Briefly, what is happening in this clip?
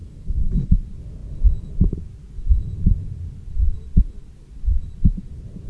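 Heartbeat.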